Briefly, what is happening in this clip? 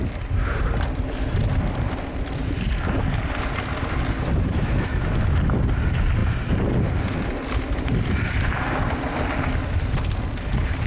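Wind buffeting the GoPro's microphone as a mountain bike rolls quickly down a dry gravel trail, with tyre crunch and scattered rattles and knocks from the bike over bumps.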